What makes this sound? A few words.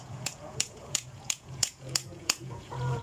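knocking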